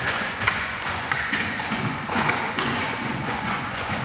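Jumping stilts' rubber feet tapping on a gym floor as the wearer bounces in place: repeated short taps, roughly one or two a second.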